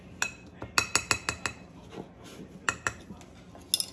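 Orange plastic measuring spoons clicking and clattering as they are handled and set down on a countertop. A quick run of about five clicks comes around a second in, two more near three seconds, and a last few near the end.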